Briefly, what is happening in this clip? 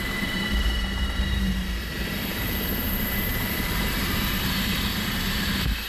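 Military helicopter running at close range: loud, steady rotor and engine noise.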